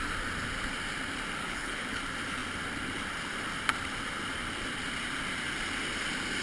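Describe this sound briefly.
Whitewater rapids rushing steadily around a kayak, with a few brief splashes or knocks from the paddle.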